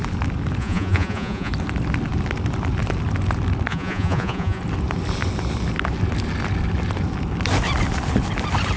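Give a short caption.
Wind rumbling on the microphone.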